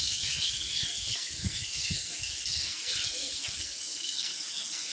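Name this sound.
birds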